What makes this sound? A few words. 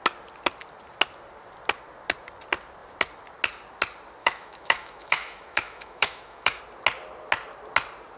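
hatchet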